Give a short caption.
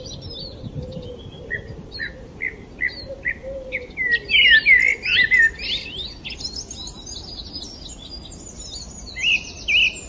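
Small birds chirping and twittering in quick runs of calls and trills.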